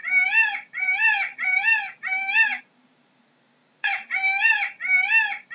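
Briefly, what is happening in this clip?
Peacock calling in bouts.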